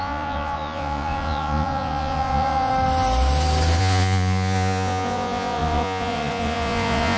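Fire engine siren sounding one long wail that slowly falls in pitch. An ambulance drives close past about three and a half seconds in, its engine loudest for a second or so.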